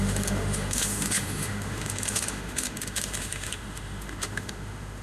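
Small plastic items and wrapping handled in the hands: a run of light clicks and rattles, the sharpest about one and a half seconds in, thinning out after about four seconds. Under it, a steady low hum slowly fades.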